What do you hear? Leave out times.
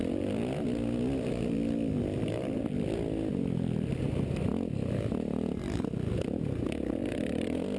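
Motocross bike engine running hard, heard close up from on board, its revs climbing and dropping again and again with throttle and gear changes.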